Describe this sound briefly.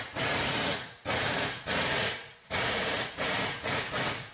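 Workshop noise.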